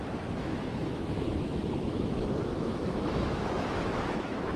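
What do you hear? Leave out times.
Ocean surf breaking and foamy water rushing up the beach, a steady wash of noise, with wind rumbling on the microphone.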